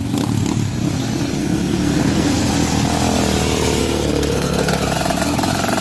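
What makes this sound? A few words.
motorcycle engine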